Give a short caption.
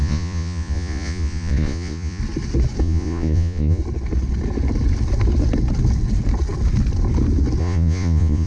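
Steady low rumble of wind buffeting the microphone and a cyclocross bike rolling over rough ground, with a few sharp clicks and rattles.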